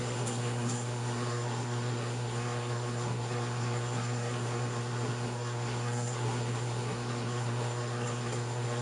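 Steady low mechanical hum, with a few faint light ticks near the start and again about five and a half seconds in.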